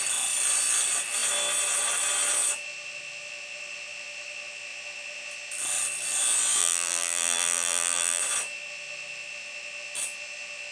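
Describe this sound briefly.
Bench grinder running with a steady whine while the steel teeth of a band-sawmill blade are pressed to the grinding wheel one after another, sharpening them.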